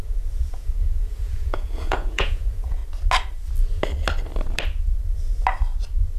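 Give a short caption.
Colored balls rolling down a wooden marble run.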